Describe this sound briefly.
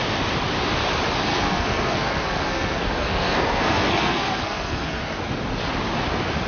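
Small surf washing in and out over the sand, with wind buffeting the microphone.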